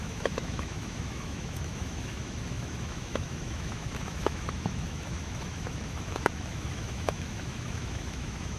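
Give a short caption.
Steady light rain with a constant hiss, and now and then a single louder drop landing close by, about eight in all.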